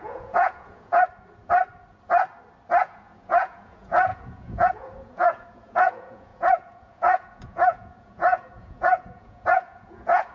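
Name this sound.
dog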